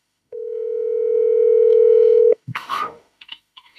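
Telephone line tone heard over a phone call: one steady tone lasting about two seconds, growing louder and then cut off abruptly, followed by a few faint clicks and scraps of sound.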